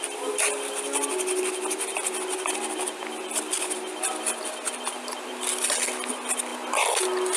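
White plastic spoon scraping and stirring through dry clay powder in a bowl: a run of irregular, soft scratchy strokes, with one louder scrape about six and a half seconds in.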